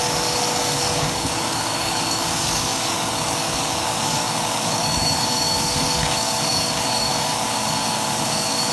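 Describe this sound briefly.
Vacuum cleaner running steadily with a constant-pitched whine as its hose tool sucks up dirt and debris from carpet. Grit and small bits click and rattle up the hose now and then.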